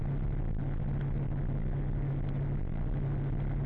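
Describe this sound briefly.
Kawasaki ZX-10R inline-four with a de-catted aftermarket exhaust, cruising at a steady speed. Its engine note holds one pitch throughout, under a loud, steady rush of wind and wet-road noise.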